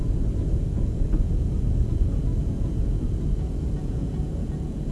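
Steady low rumble of wind buffeting the camera's microphone on open lake ice, with no distinct events.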